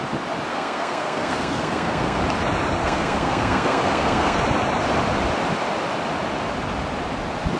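Storm surf: rough sea breaking along a rocky shore and against a concrete-block breakwater in a continuous rush of noise. It swells about halfway through and eases near the end, with wind rumbling on the microphone.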